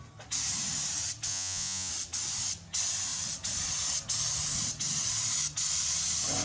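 Compressed-air gravity-cup spray gun spraying a coating in about eight short hissing passes, the trigger pulled and released roughly every second, with a low hum underneath.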